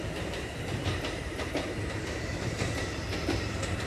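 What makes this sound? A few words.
train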